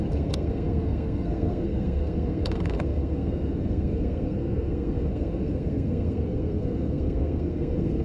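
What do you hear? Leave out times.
Steady low roar of engine and airflow noise inside the cabin of a Boeing 737-800 with CFM56-7B engines, unchanging throughout.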